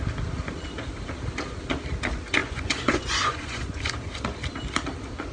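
Running footsteps on a concrete driveway as short scattered slaps and clicks, coming closer and then going away. The loudest moment is a short burst about three seconds in, as the runner turns at the near end of a shuttle run.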